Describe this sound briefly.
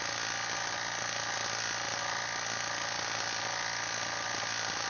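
Hilti brushless impact driver hammering steadily under load as it drives a hex-head lag screw into a wooden log.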